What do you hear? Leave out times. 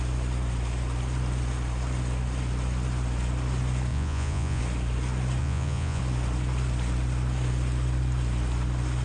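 Small boat's outboard motor running at a steady speed close to the microphone, a loud even low hum.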